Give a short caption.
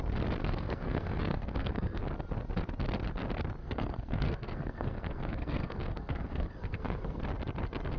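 Heavy wind buffeting on the microphone over the steady rumble of road traffic, including a tour bus moving slowly toward the roadside. No horn is sounding.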